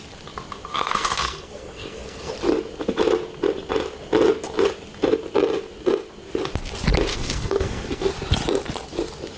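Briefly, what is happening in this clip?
A person biting and chewing chunks of frosty ice: many sharp crunches in quick, irregular succession.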